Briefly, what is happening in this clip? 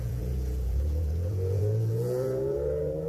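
Nissan 370Z's 3.7-litre V6 accelerating hard away.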